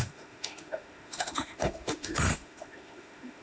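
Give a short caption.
Computer keyboard typing in short, irregular bursts of a few keystrokes at a time, with pauses between them.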